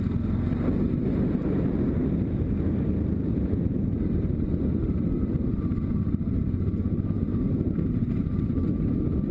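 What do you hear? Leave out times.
Yamaha Ténéré motorcycle riding a gravel dirt track: the engine runs steadily under a heavy rush of wind and road noise.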